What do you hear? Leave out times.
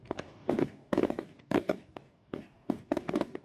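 Daytime aerial fireworks.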